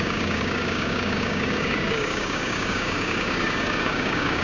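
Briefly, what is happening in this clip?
Two-tone German Martinshorn sirens on an approaching fire engine and crew van, growing louder as they near. Two horns at different pitches alternate their high and low notes out of step with each other, over the rumble of the vehicles' engines and tyres.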